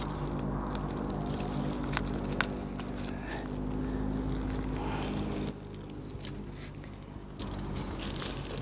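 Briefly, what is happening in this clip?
A plastic turkey cooking bag crinkling and rustling as it is handled while thermometer probes are pushed into the bird, with scattered small clicks.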